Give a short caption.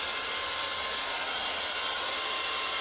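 Handheld hair dryer running steadily, a steady whine over the rush of air, its stream blowing wet acrylic paint across a canvas.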